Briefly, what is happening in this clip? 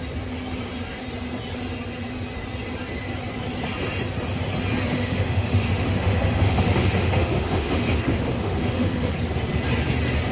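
Freight train of coal hopper cars rolling past.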